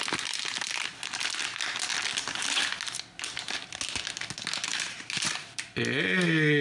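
Crinkling of a silver foil blind-box wrapper as it is handled and opened by hand. Near the end, a man's drawn-out wordless vocal sound, about a second and a half long.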